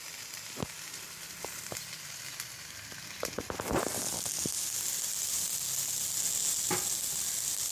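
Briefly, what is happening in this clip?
Chopped vegetables sizzling in hot oil in a shallow frying pan over a wood fire, with scattered sharp clicks.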